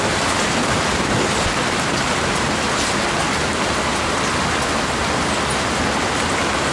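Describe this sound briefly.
Steady rain falling, with scattered drips, over a low steady hum.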